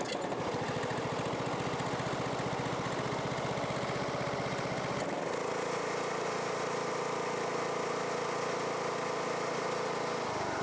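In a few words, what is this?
lawnmower engine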